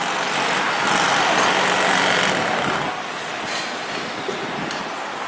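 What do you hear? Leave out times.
Steady outdoor noise of engines and machinery.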